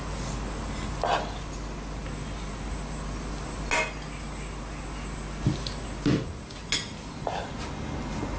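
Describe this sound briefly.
Scattered clinks and knocks of plates, cutlery and a serving spoon against a pot as food is dished out at a table.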